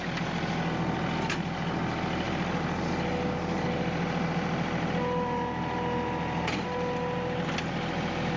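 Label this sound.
tractor engine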